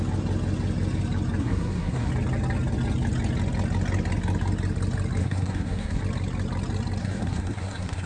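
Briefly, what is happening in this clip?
Freshly rebuilt Chrysler 440 marine big-block V8 running on a test stand with a steady, even beat.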